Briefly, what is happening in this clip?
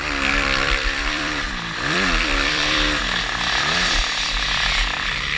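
Motocross bike engine revving hard, its pitch climbing through the gears and dropping back again and again as the throttle is opened and shut.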